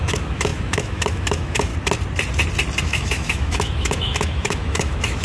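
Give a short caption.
Jhal muri mix being shaken and worked in a plastic cup.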